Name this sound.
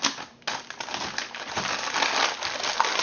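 parchment paper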